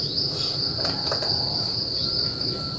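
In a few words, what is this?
engine parts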